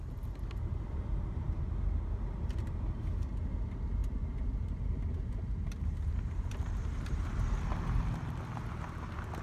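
A van driving, heard from inside the cabin: steady low road and engine rumble, with a brighter hiss building near the end.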